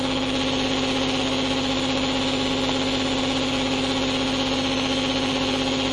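Steady electrical hum with hiss in the background of a sermon recording, unchanging throughout and with no voice.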